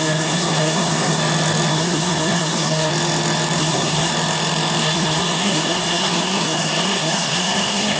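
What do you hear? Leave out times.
EagleTec EA-TL1530B CNC wood lathe running, its tool turning the outside of a spinning wooden blank: a steady machine hum with a hiss of cutting.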